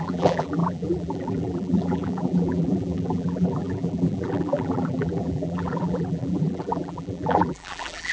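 Water gurgling and bubbling with scattered splashes and clicks, heard as a swimmer moving underwater. Near the end it switches to surface splashing from a canoe paddle and swimmers, with a steady high thin tone.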